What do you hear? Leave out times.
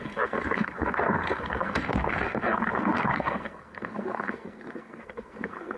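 Sea water splashing and rushing over an action camera at water level on a surfboard as the surfer paddles through broken waves.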